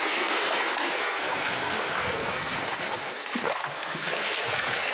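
Shallow seawater washing and trickling among rounded boulders at the shoreline: a steady wash with small splashes and gurgles.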